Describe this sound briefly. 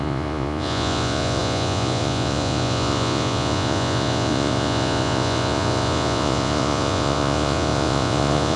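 Five-axis CNC stone bridge saw running with a steady low hum.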